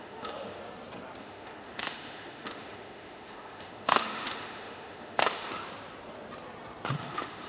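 Badminton rackets striking a shuttlecock in a back-and-forth exchange: sharp, echoing hits a second or more apart, the loudest two about three and a half and five seconds in, with lighter hits and a dull thud between, over a low hall murmur.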